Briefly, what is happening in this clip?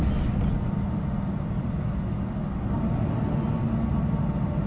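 BMC Condor bus engine running under way with a blown exhaust, heard from inside the saloon: a loud, steady low rumble with whining tones that slowly rise and fall.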